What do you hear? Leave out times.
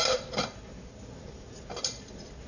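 Kitchenware being handled, clinking and knocking in short sharp clatters.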